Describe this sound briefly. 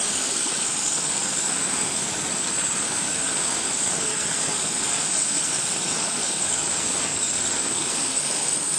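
Bell 412EP helicopter running on the ground with its main rotor turning before liftoff: a steady rotor and turbine engine noise with a thin, high turbine whine that drifts slightly in pitch.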